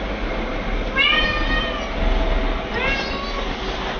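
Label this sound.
cat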